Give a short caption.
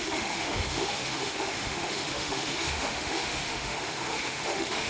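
Steady rushing hiss of water running into a swimming pool.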